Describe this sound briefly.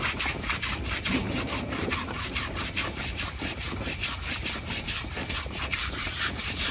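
An elephant's hide being scrubbed by hand during its bath.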